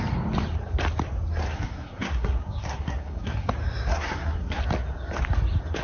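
Flip-flops slapping on asphalt with each step of a walk, about two steps a second, over a steady low rumble.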